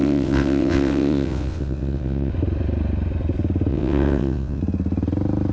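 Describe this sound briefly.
Sport ATV engine running close up while the quad is ridden.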